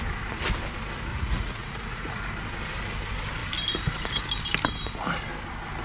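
Footsteps crunching and rustling through dry leaf litter and twigs, with a quick run of metallic clinks that ring briefly, about four to five seconds in, from the rigging on a forestry winch cable.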